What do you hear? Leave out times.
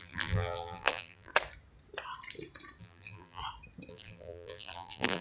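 A French bulldog on a leash snuffling and scuffing about on pavement, among irregular sharp clicks.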